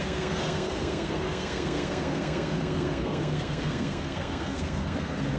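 Sea waves washing against a rocky shore: a steady surf noise with a low, even hum beneath it.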